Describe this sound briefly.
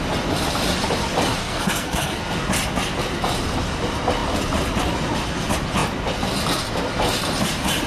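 Container freight train's flat wagons rolling past at close range, their wheels clattering steadily over the track.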